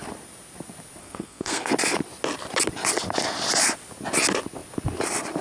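Handling noise from a handheld camera: irregular rustling and sharp clicks, starting about one and a half seconds in.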